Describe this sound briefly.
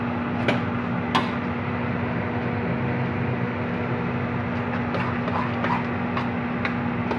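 A metal utensil knocking and scraping against a steel wok as stir-fried noodles are tossed.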